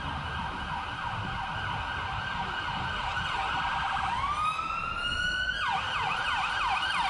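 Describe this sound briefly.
A police car siren approaching over the rumble of city traffic.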